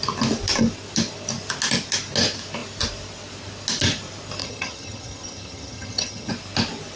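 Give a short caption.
Lock pick and tension wrench working the pins of a brass Arrone cylinder lock: scattered small metallic clicks and taps at an irregular pace, with quicker clusters of clicks a few times.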